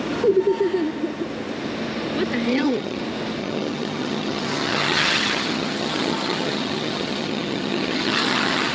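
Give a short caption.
Rolling-carpet ski slope machine running with a steady rushing noise and a low hum.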